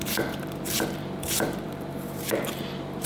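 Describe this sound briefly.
Kitchen knife chopping vegetables on a cutting board.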